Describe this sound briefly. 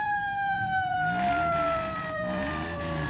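A siren giving one long whoop.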